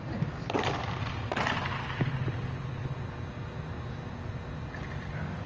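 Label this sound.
baseball mitt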